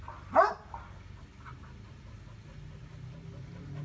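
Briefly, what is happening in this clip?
A dog barking at a monitor lizard in single sharp barks, each dropping in pitch.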